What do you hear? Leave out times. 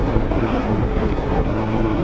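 Wind rushing steadily over the microphone of a camera on a moving Honda Biz scooter, with the small single-cylinder engine and tyre noise running underneath.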